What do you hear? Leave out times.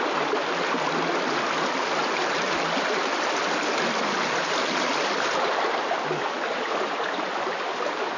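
Steady rush of water running over rocks in a stream or small cascade.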